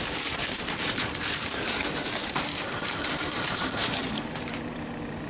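Plastic crinkling and rustling as it is handled, with many small ticks, dying away about four and a half seconds in.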